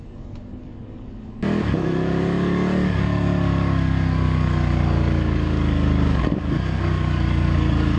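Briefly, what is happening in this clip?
Motorcycle engine accelerating hard through the gears.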